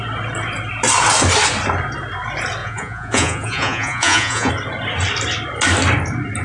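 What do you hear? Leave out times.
Perforated metal spatula scraping and clinking against a metal kadai as cooked mutton is stirred into a thick masala.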